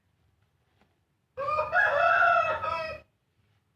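A rooster crowing once, a single call of under two seconds that starts about halfway through.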